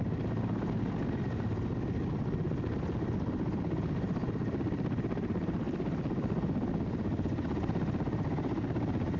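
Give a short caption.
Helicopter running close by, its rotor and engines giving a steady, rapid beat that does not change in level.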